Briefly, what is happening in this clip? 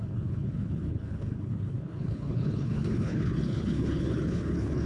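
A vehicle on the move in traffic.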